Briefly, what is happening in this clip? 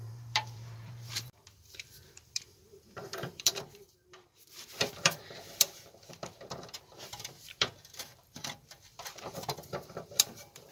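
Hand tools clinking and knocking on small-engine parts during disassembly of a Briggs & Stratton lawn mower engine.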